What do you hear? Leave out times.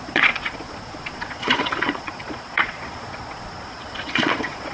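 Ice cubes cracked out of plastic ice cube trays and dropped into a plastic tub: irregular clatters and knocks of ice on plastic, about seven in all.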